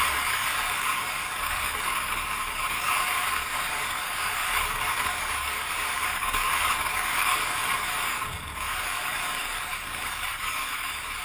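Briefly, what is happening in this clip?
KTM dirt bike engine running under way, with wind buffeting the microphone of a helmet-mounted camera.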